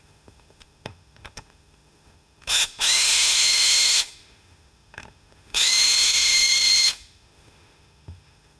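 Power screwdriver running in two bursts of about a second and a half each, each with a steady high whine, backing out the two small screws that hold a lighthead's cast housing to its lens.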